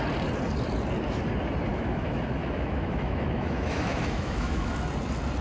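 Steady street noise from road traffic: a continuous low rumble, with a brief rise about three and a half seconds in.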